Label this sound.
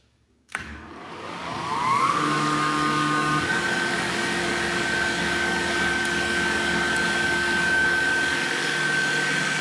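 floor sander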